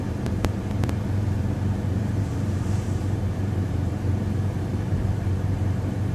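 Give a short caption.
Low, steady engine and road rumble heard from inside a car's cabin.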